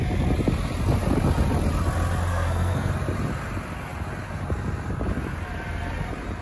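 Case IH front-loader tractor's diesel engine running steadily close by, a constant low hum, with wind buffeting the microphone.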